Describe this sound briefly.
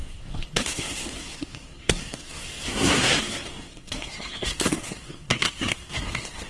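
A hoe scraping and chopping into dry clods of earth, the soil crunching and crumbling as it is dragged over a buried pit, in a series of irregular strokes.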